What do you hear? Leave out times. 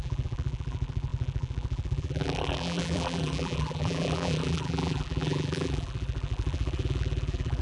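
Trials motorcycle engine running steadily at low revs, with a few short knocks.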